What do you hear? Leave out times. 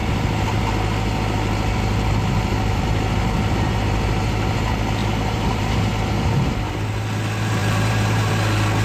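Diesel engines of a JCB 3DX backhoe loader and a Mahindra tractor running steadily, a constant low hum.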